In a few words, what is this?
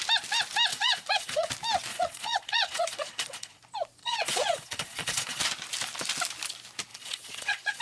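puppy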